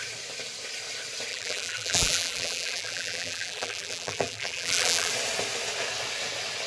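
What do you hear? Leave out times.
Chicken liver and gizzard pieces frying in hot oil in an aluminium pressure cooker.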